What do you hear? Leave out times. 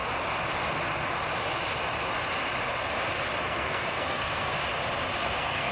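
The four CFM56 turbofan engines of an Airbus A340-300 running as the airliner rolls slowly along the runway after landing.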